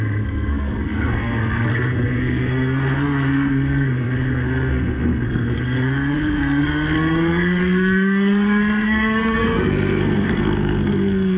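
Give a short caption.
Racing kart's two-stroke engine heard onboard at racing speed.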